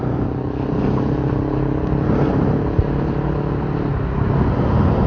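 A vehicle engine running steadily, a low even hum, with wind rumbling on the microphone.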